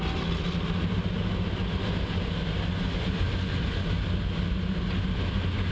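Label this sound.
diesel locomotive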